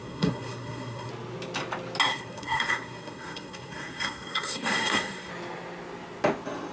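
Ceramic bowls and a metal spoon clattering as they are taken from a dishwasher rack and set down on a countertop: a string of irregular clinks and knocks, the sharpest about two seconds in.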